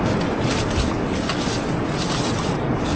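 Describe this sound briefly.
Rustling and crinkling of a paper bag and wrapping as potatoes are handled, in short scattered bursts.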